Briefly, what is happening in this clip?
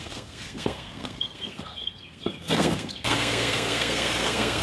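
A few thuds of cardboard boxes being tossed onto a pontoon boat.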